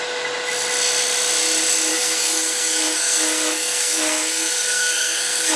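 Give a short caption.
Beading tool cutting a bead into a block of old mahogany spinning on a wood lathe.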